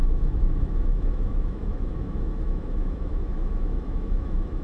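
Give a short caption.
Car being driven, heard from inside the cabin.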